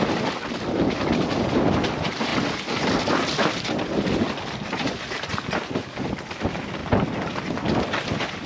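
Sunn Kern enduro mountain bike descending a wet dirt and leaf-covered trail at speed: tyres rolling over dirt and leaves, with frequent clatter and knocks from the bike over bumps and roots, under steady wind noise on the microphone.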